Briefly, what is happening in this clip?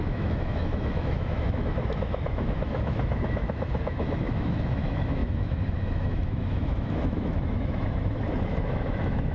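Intermodal freight cars loaded with shipping containers rolling past on steel rails: a loud, steady rolling noise of the wheels.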